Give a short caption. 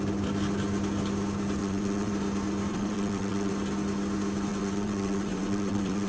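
Pillar drill motor running with a steady hum as a reamer cuts a 9 mm bore into a Zenith 30IZ carburettor body for a bronze throttle-shaft bushing.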